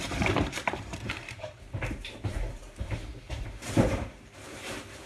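Scattered clicks, knocks and rustling from groceries being handled and put away in a kitchen, with one louder knock about three and a half seconds in.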